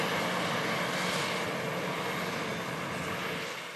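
Claas Jaguar 960 self-propelled forage harvester chopping corn, its Mercedes-Benz six-cylinder engine and chopping gear making a steady, dense mechanical drone with a low hum, with the tractor hauling the silage trailer running alongside. The sound fades down over the last second or so.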